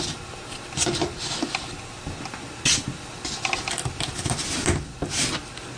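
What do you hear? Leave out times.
Plastic Lego pieces clicking and rattling as they are handled and pressed together onto a base plate, in scattered, irregular clicks.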